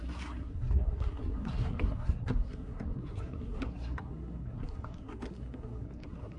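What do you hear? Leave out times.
Water splashing and lapping against a plastic kayak hull in irregular little bursts, over the low rumble of wind on the microphone.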